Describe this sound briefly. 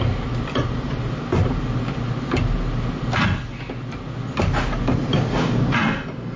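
Scattered clicks and knocks of metal parts being handled and fitted onto an ice machine's auger assembly.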